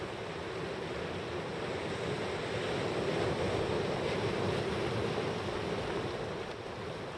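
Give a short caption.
Ocean surf washing in over shoreline rocks.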